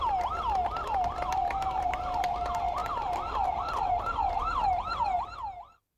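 Ambulance siren yelping: a rising and falling tone repeated about three times a second, held on one steady note for about a second midway, over a low rumble. It cuts off abruptly at the end.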